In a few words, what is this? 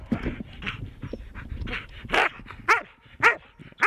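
dog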